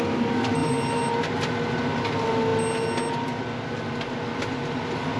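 Crop sprayer running steadily while spraying in the field, its pump on. A constant machine drone with a few held tones and some faint ticks.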